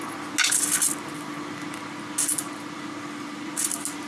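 Small metallic clicks of loose steel bearing balls being handled and pressed into the ball track of a linear carriage block. They come in three brief clusters, the loudest about half a second in, over a faint steady hum.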